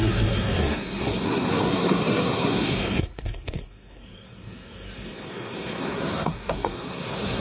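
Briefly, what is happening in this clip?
Canister gas backpacking stove burning under a pot of water: a steady roar with a low hum.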